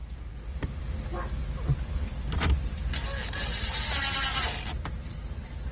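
DeWalt cordless drill-driver motor whining steadily for about a second and a half, driving in a screw that fastens the stereo's dash trim back in place. A sharp click comes just before it.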